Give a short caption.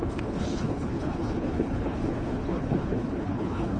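Interior cabin noise of a Taiwan Railways EMU100 Tze-Chiang express electric train running: a steady low rumble of wheels and running gear, with a few brief high clicks.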